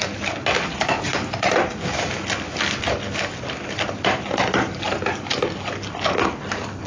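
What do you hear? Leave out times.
Doberman eating dry kibble from a stainless steel bowl.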